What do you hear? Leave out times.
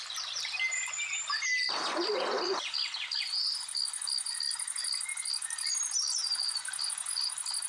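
Small stream trickling over rocks, with songbirds chirping over the steady water sound.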